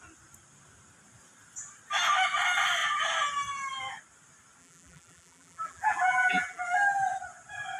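A rooster crowing twice: a crow of about two seconds starting about two seconds in, and a second, more broken crow near the end.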